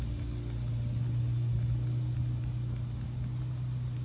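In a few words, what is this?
machinery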